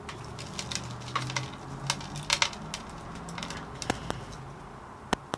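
Fingers digging into horticultural grit and compost in a terracotta pot: small stones clicking and crunching in irregular clusters, then a few single sharp clicks as the sempervivum is set in.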